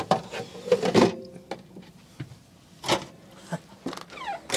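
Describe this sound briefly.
Scattered clicks, knocks and rattles of doors and things being handled in a motorhome's small kitchen while butter is looked for.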